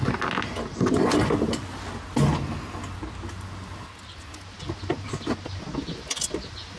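Bolts and mounting hardware being handled against a powder-coated metal molle panel: scattered small metallic clicks and knocks, the sharpest a single click about two seconds in.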